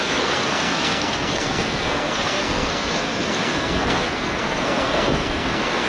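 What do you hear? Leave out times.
Whitewater rapids rushing and churning around a kayak, a steady dense wash of water noise, with wind buffeting the microphone.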